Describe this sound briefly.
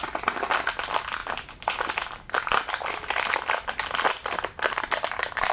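Metallized anti-static shielding bag crinkling and rustling as it is handled and pulled open, a dense run of crackles.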